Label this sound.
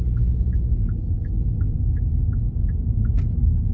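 car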